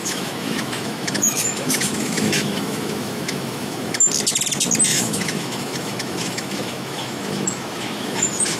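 Hummingbird giving short, very high chip notes every second or so, with a rapid chattering run about halfway through that is the loudest part.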